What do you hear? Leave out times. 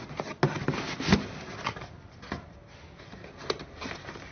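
Unboxing by hand: cardboard box flaps rustling and scraping, foam packing inserts rubbing, and the charger and its cable handled and set down on a table.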